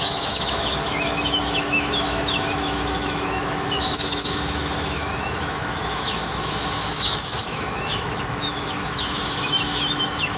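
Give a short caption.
Birds singing.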